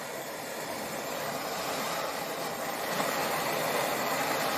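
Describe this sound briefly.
Jeweler's torch flame burning steadily while it heats a fluxed silver joint to flow the solder.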